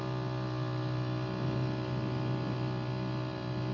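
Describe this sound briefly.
Motorboat engine running at a steady speed while the boat is under way, an even hum that holds one pitch throughout.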